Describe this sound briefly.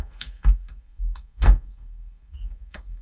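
Irregular clicks and knocks of things being handled on a table.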